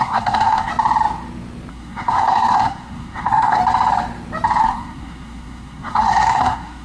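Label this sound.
crane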